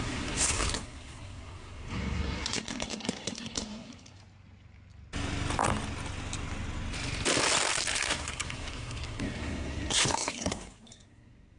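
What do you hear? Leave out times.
A car tyre slowly crushing hard objects on concrete: a run of separate crunches and sharp cracks with metallic clinking and scraping, as it rolls over steel nails and a metal ladle.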